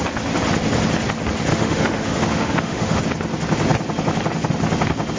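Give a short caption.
Bell UH-1 "Huey" helicopter in flight, heard from inside the cabin: the steady beat of its two-bladed main rotor over the drone of its turbine engine.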